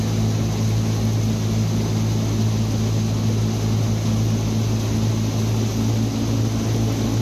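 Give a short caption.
Tractor-driven Punni back-to-back multi-crop thresher running steadily under load, a constant engine and drum drone with a strong low hum.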